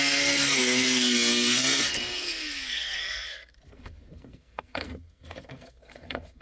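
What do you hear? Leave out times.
Hand-held angle grinder spinning up and cutting into a metal pipe, with a steady high whine and grinding hiss.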